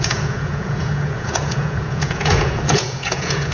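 Buttons of a door keypad lock being pressed one by one, a string of sharp clicks, with a louder click about two and a half seconds in as the code is accepted and the lock releases.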